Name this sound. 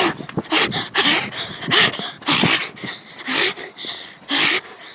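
breathing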